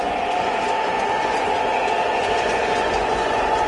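O gauge model trains running on a layout: the steady whine of locomotive motors and gearing, with faint ticking of wheels over track joints.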